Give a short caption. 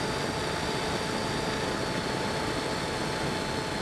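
Onboard sound of a Multiplex Easystar 2 RC model plane in flight. Its electric pusher motor and propeller run at a steady pitch, with a high whine that drifts slightly, under a constant rush of wind.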